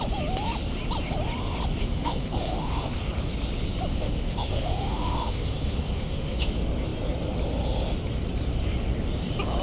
United States Minor Outlying Islands - Bonin Petrel soundscape ...
Sand Island ...Midway Atoll ... Bonin Petrel calls and flight calls ... recorded in the dark sat on the path to the All Hands Club ... lavalier mics either side of a fur covered table tennis bat ... mini jecklin disk ... calls and bill clappering from laysan albatross ... calls from black noddy and white terns ... cricket ticking the seconds ... generators kicking in and out ...